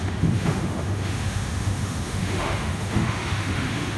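Steady hissing workshop background noise with a low, even electrical hum underneath.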